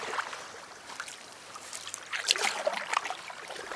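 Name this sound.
water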